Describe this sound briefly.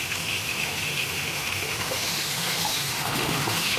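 Bathtub tap running into a filling tub, a steady rush of water.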